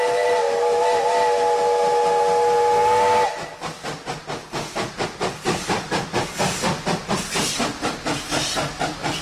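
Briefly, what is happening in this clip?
Baldwin 4-6-0 narrow-gauge steam locomotive No. 190 working under load with a steady exhaust chuff.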